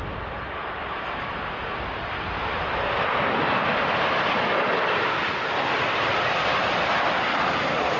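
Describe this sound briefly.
Airbus A320-232 jet with IAE V2500 turbofan engines passing low on final approach for landing.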